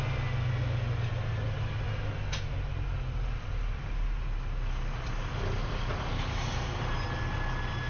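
Heavy dump truck's diesel engine running steadily in first gear while descending slowly, heard inside the cab as a deep, constant drone with road noise.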